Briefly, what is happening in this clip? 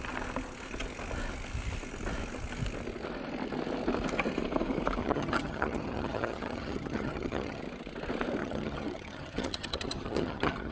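Mountain bike riding down a dirt trail: the tyres' steady rolling noise on dirt, with frequent clicks and knocks from the bike over rough ground.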